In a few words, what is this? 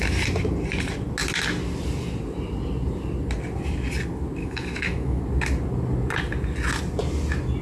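plastic plates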